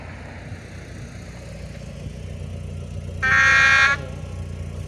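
An approaching diesel passenger train sounds its horn once, a short steady blast of several tones about three seconds in, warning of the crossing. Under it the train's engine rumbles low and slowly grows louder.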